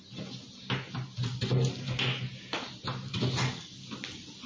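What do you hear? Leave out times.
Clicks and knocks of a metal electrical control panel's door and latch being worked open.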